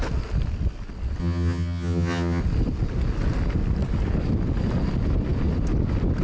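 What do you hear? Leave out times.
Mountain bike descending a dirt singletrack at speed: wind buffeting the microphone over the rumble of the tyres, with the bike rattling and knocking now and then over roots and rocks.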